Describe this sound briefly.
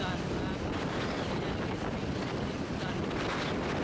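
Steady wind rush on the microphone while riding along a city road, with road and engine noise from the surrounding motorcycles and cars underneath.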